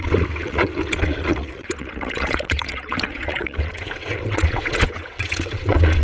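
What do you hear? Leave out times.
Seawater rushing and splashing around a surfboard-nose camera as a wave is ridden, over a steady deep rumble of water and wind buffeting the housed microphone.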